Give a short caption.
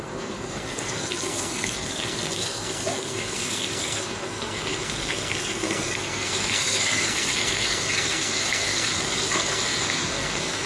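Masala-coated fish pieces deep-frying in a kadai of hot oil.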